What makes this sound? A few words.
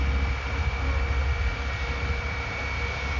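fire engine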